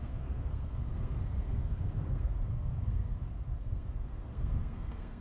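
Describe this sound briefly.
Outdoor street ambience: road traffic running.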